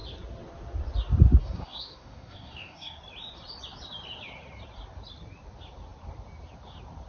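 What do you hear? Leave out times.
Small songbirds chirping and trilling.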